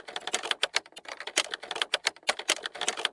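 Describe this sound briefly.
Keys being typed.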